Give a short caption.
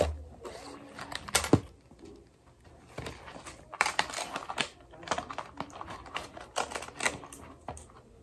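Handling of a plastic zippered pencil case: irregular rustling, scraping and small clicks and knocks.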